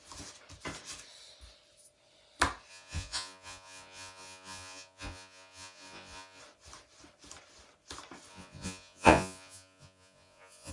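Rolling pin rolling out wrap dough on a floured table: soft rubbing and rolling with small clicks, and a few sharp knocks of the pin against the table, the loudest about nine seconds in.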